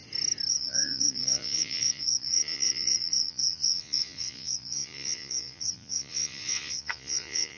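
Crickets chirping steadily in a fast, even pulse of about five high chirps a second. A single brief, quick squeak comes about seven seconds in.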